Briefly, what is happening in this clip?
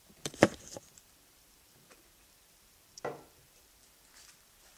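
A few short knocks and clicks of things being handled.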